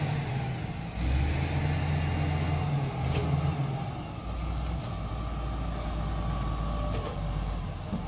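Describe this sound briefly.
Diesel engine of a SANY SY215C hydraulic excavator running at a steady note.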